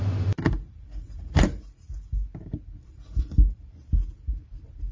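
Scattered knocks and taps of a flathead screwdriver working at the edge of the engine splash shield, with one sharper knock about one and a half seconds in.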